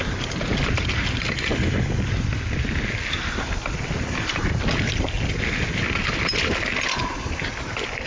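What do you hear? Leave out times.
Mountain bike riding over dirt singletrack: steady tyre rumble on the trail and wind buffeting the camera microphone, with many short knocks and rattles from the bike over bumps in the ground.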